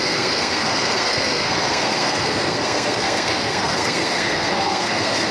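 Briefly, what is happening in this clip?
Executive-class passenger train coaches rolling past at a level crossing: a steady, loud rush of wheels on rails.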